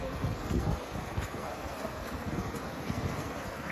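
Wind buffeting the microphone in low, gusty rumbles, over a steady hiss of outdoor noise.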